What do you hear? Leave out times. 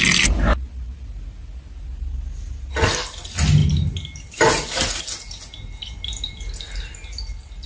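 Liquid pouring and splashing in three bursts.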